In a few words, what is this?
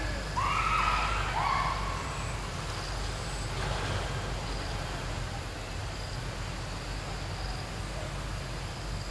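animal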